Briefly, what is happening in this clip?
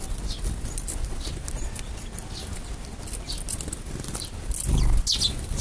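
Sparrows chirping faintly, with many short high cheeps scattered throughout.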